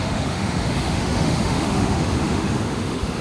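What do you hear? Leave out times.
Surf breaking and washing up a sandy beach, a steady rushing that swells and ebbs, over a low rumble of wind on the microphone.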